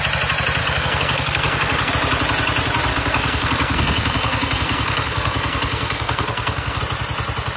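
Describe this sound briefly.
Heavy diesel walk-behind tractor (Kentavr MB 1010DE-6, single-cylinder diesel) running steadily while towing a loaded trailer.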